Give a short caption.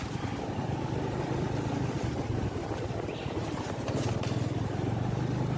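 Motor scooter riding along, its small engine running steadily under road noise.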